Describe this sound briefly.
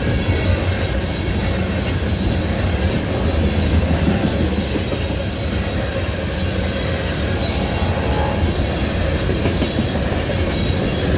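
Freight train of tank cars rolling past at close range: a steady, loud rumble of steel wheels on rail, with repeated sharp clicks as the wheelsets pass over the rail joints.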